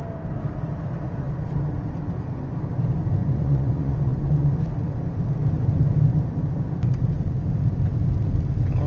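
Steady low tyre and road rumble from a small car rolling on Michelin Energy XM2+ tyres over asphalt at around 40 km/h. It grows louder from about two and a half seconds in as the car picks up a little speed.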